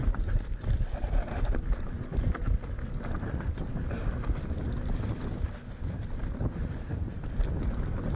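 Wind buffeting the microphone over a mountain bike rolling fast down a rough dirt singletrack: tyre rumble with frequent rattles and knocks from the bike on the bumps.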